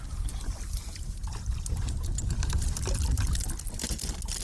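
Water splashing and trickling beside a kayak as a hooked rock bass is brought in, with scattered sharp ticks over a steady low rumble. One louder splash comes about four seconds in.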